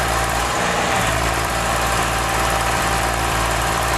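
Tractor diesel engine idling steadily, heard close up, with an even low rumble.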